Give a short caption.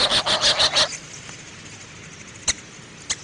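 Ducks on a pond.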